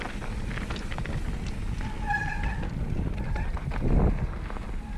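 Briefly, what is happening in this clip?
Mountain bike rolling down a rough dirt trail: a steady rumble of tyres and rattling of the bike.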